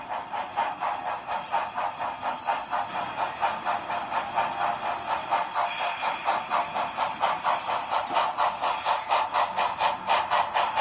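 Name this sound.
model train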